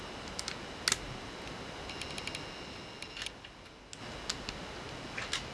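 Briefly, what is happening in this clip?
Small plastic Lego pieces clicking as they are handled and snapped together, in scattered single clicks and short quick clusters over a steady low hiss.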